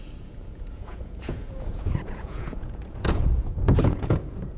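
Hard plastic clacking and knocking as the plastic grille section of a Toyota LandCruiser 300 Series front bumper is pried and pulled free of the bumper cover, its retaining clips letting go. A light knock comes about one and a half seconds in, then a cluster of loud sharp knocks and thumps a little past three seconds in.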